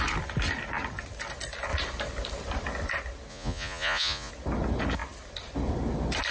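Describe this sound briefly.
A kitten playing on a wooden ball-track cat toy with a sisal scratching post: scattered, irregular light taps, clacks and scuffs as its paws and claws hit the wood and the track balls.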